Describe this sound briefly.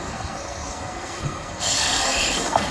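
John Deere 1270 harvester's diesel engine and hydraulics running steadily while its SP 661 harvester head processes a stem.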